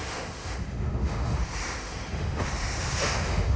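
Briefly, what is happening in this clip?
Sea water washing and splashing alongside a sailboat under way, with wind buffeting the microphone.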